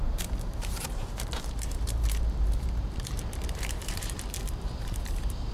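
Plastic film wrapper crinkling and crackling as it is peeled off a convenience-store gimbap roll, in a quick run of sharp crackles that thins out near the end. Under it runs a steady low rumble of street traffic.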